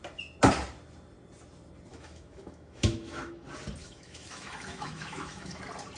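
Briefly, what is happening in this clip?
A few knocks of kitchenware being handled.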